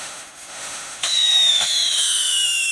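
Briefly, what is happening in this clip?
1998 Moon Scape firework fountain.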